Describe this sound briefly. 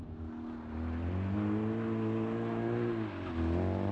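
Old sedan's engine revving hard while it drifts on snow, the pitch rising and falling again and again.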